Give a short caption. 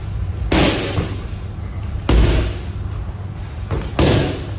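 Boxing gloves hitting focus mitts.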